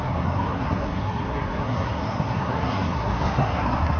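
An engine idling steadily in the background, a low, even rumble.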